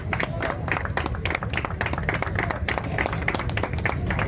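Audience clapping, a steady patter of many separate hand claps.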